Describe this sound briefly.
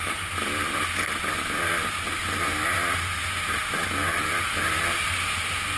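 KTM dirt bike engine revving up and down again and again under throttle while being ridden, heard from a helmet-mounted camera with wind noise.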